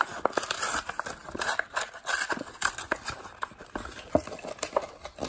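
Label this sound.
blister pack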